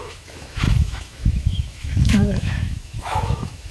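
A man breathing hard and grunting with effort as he does crunches: three heavy exhales about a second apart, the middle one voiced into a short wavering grunt.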